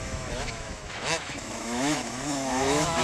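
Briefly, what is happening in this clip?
Yamaha motocross bike engine heard from on board, revving up and falling back over and over as the rider works the throttle and gears around a dirt track.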